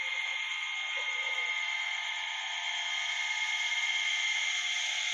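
Steady, shrill chorus of night insects, several high pitches held together without a break.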